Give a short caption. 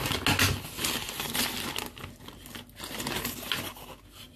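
Baking paper crinkling and rustling as it is handled and peeled away from a block of homemade butter, with a few sharper crackles.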